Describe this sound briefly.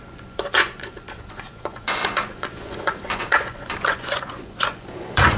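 Gtech AirRam cordless vacuum's plastic casing being handled and reassembled by hand: irregular clicks, knocks and rattles of plastic parts and screws on the workbench.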